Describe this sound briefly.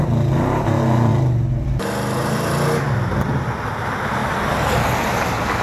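Engines running in a string of short clips cut together, the sound changing abruptly at each cut: a small go-kart engine running while it smokes, a pickup truck, and a kart being driven.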